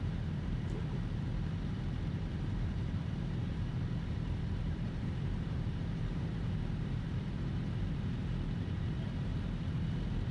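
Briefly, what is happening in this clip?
Several sportbike engines idling steadily together, a constant low hum with no revving.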